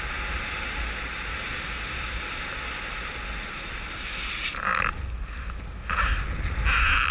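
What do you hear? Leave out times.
Rushing airflow over the camera microphone of a paraglider in flight.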